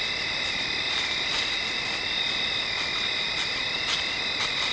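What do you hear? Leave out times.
Steady night chorus of crickets and other insects, several high-pitched trills held unbroken at once, with a few faint clicks scattered through.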